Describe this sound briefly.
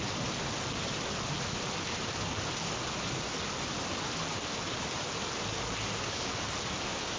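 Steady rain falling on surfaces, an even hiss throughout.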